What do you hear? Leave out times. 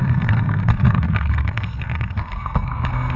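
Honda Civic 1.3's four-cylinder engine running hard under load, heard from inside the cabin.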